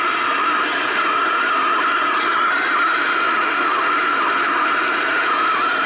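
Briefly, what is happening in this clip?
Handheld gas torch with a swirl tip burning steadily as it heats a copper refrigerant line joint for silver soldering: a steady hissing flame with a wavering whistle running through it.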